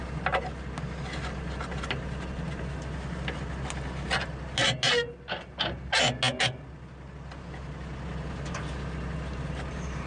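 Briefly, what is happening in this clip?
Case IH Puma 165 tractor engine running.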